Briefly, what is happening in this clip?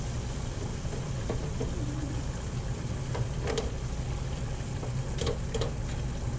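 Steady low hum over the hiss of shrimp frying in an electric deep fryer.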